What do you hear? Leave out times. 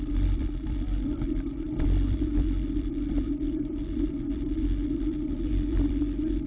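Wind rumble on the microphone and tyre noise from a mountain bike riding up a paved road, steady throughout, with a few faint knocks from bumps.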